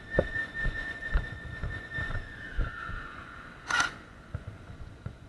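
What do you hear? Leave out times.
Game-end siren holding a steady high tone.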